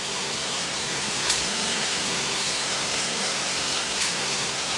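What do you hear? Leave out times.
A steady, even hiss, heaviest in the upper pitches.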